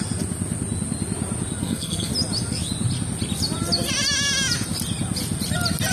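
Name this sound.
animal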